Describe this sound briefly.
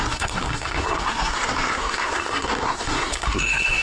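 Mountain bike ridden down a snowy singletrack: steady tyre and riding noise with frequent knocks and rattles as the bike goes over bumps.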